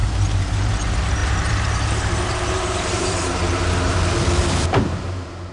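A car engine running steadily; the sound cuts off with a sharp click about five seconds in.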